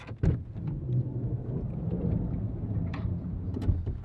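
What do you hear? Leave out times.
Knocks and bumps of someone moving about inside a minivan.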